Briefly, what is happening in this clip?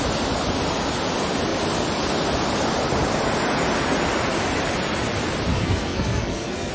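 Sea surf.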